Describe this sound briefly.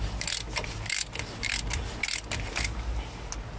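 Ratchet wrench with a bit socket being worked back and forth to undo a rusty bolt.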